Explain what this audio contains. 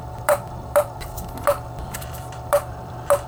Sound effects > Objects / House appliances
Many ping pong serves.